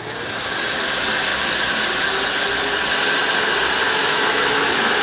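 A loud, steady rushing-air hiss like a blower, swelling in over the first second and then holding level.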